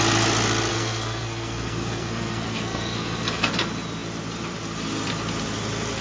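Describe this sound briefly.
Tata Hitachi EX70 hydraulic excavator's diesel engine running steadily, with a few sharp knocks from the working machine scattered through.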